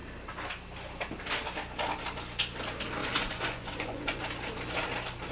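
Budgerigar chattering: many short, irregular high chirps and twitters, over a steady low electrical hum.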